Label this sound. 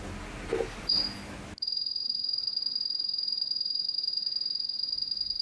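whine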